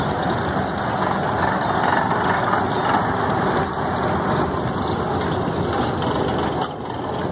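Ford Model A doodlebug tractor (a Sears and Roebuck conversion kit) with its four-cylinder engine running as it drives close past, loudest about one and a half to two and a half seconds in and then easing off as it moves away.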